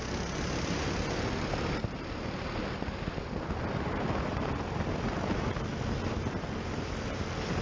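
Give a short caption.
Go-kart engine running at speed, heard from an onboard camera and mixed with wind noise on the microphone.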